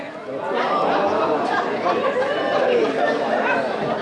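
Many voices chattering at once, overlapping with no single speaker standing out, swelling about half a second in.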